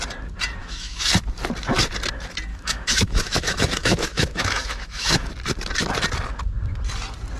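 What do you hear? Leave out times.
Digging by hand in a dump of soil, broken glass and crockery: a tool scraping and striking in quick, irregular strokes, over a steady low rumble.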